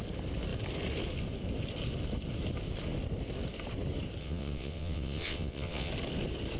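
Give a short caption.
Wind buffeting a helmet-mounted camera's microphone during a mountain-bike descent, a steady low rumble, with occasional sharp clicks and knocks from the bike rattling over the rough dirt trail.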